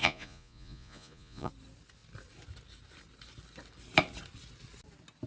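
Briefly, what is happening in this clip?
A large kitchen knife slicing a peeled green vegetable on a round wooden cutting board.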